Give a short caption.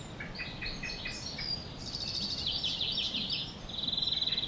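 Small wild birds chirping and calling throughout, with many short calls and quick trills overlapping, and a few high whistled notes sliding down in pitch. A steady faint background noise runs beneath them.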